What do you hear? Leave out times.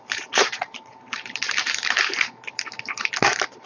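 Foil trading-card pack crinkling and being torn open, with the cards inside rustling as they are handled.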